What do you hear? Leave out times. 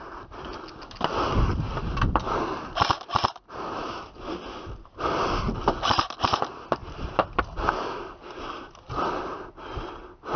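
Airsoft guns firing: sharp snapping shots, some single and some in quick strings, with scuffing and rustling between them.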